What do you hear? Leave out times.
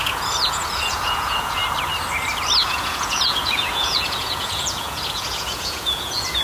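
Many songbirds singing at once in a morning chorus, with several rapid trills among the chirps and calls, over a steady low rumble.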